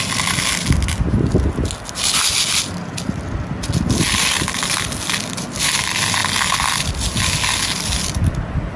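Small candy-coated fennel seeds poured into and stirred by hand in a clear plastic bowl, rattling and rustling in several bursts of about a second each.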